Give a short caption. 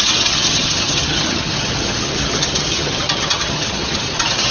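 MWCA Mini Wrap candy-wrapping machine running with hard candies: a loud, dense rattle of candies on the feed hopper and rotary feed disc over a low motor hum.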